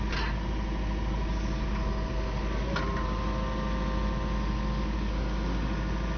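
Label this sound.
excavator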